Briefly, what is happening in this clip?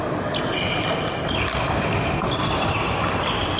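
Badminton rally: rackets smacking the shuttlecock with several sharp hits.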